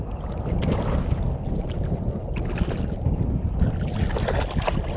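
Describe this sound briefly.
Wind buffeting the microphone over water lapping around a wading angler.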